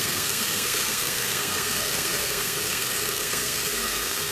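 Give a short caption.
Steady sizzling hiss of food cooking in pots on a gas stove.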